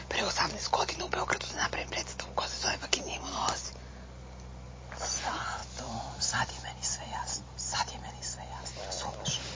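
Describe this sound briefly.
Two women talking in whispers.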